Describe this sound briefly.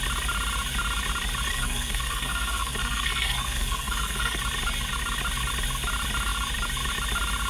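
Lapine Titan 3532 30 MB hard drive doing continuous random seeks: its rotary band stepper motor buzzes and ticks rapidly and without pause as the heads jump across the platters, over a steady hum from the drive.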